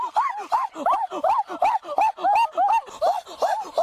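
A rapid run of short, high-pitched animal cries, each rising and then falling in pitch, about four or five a second. The cries sometimes overlap, as if more than one animal is calling.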